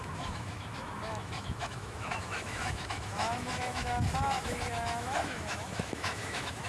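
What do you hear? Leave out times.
German Shepherd dog whining in short high squeaks that rise and fall, with a few briefly held whines.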